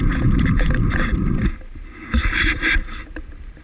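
Wind buffeting and road rumble on a bicycle-mounted camera's microphone while riding. The low rumble eases after about a second and a half, and a short clatter follows near the middle.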